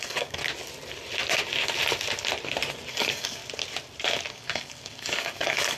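Plastic bubble mailer crinkling and rustling in the hands as it is handled and folded, in irregular crackles.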